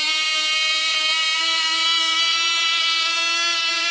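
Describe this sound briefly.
Cox .049 two-stroke glow model engine running at high speed on 35% nitro fuel, a loud, high-pitched buzz.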